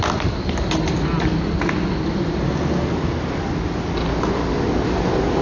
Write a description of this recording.
skaters practicing tricks on the pavement outside Rewe on Warschauerstr near Revalerstr, recorded with a Tascam Dr-100 mk3, wind protection, uni mic.